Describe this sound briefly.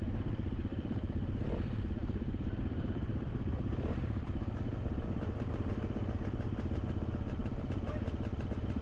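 Dirt bike engine idling steadily.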